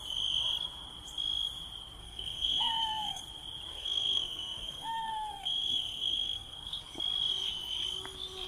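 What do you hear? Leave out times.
Night forest ambience: crickets trilling steadily, with an owl hooting over them.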